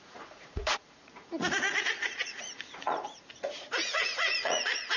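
A sharp knock about a second in, then laughter in two bursts of quick, repeated ha-ha-ha pulses, the second starting about four seconds in and running on.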